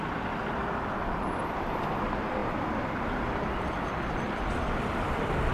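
City street traffic: a steady wash of noise from passing cars and buses.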